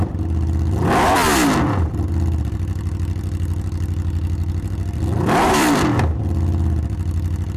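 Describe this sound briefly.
Aprilia RSV4 1100's V4 engine idling and revved through an SC-Project GP-22 titanium slip-on exhaust.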